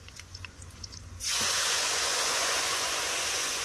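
Masala going into hot oil in a cooking pan: a few light clicks of a spoon, then about a second and a half in a sudden loud sizzle that holds and slowly eases.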